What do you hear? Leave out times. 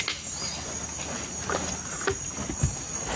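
Steady high-pitched chorus of rainforest insects.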